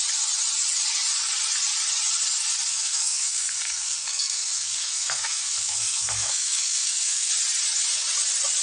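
Vegetables sizzling steadily in a hot non-stick grill pan as a sauce is poured in, with a wooden spatula stirring and giving a few light knocks and scrapes in the middle.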